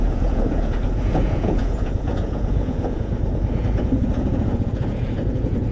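Motorcycle engine running at low speed while the bike rolls over a rough, rocky track through a shallow water crossing. Irregular clicks and knocks from stones and the rattling bike run through it, with a truck close alongside.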